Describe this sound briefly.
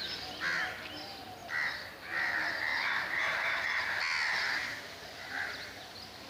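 Crows cawing, scattered calls on and off, several in quick runs.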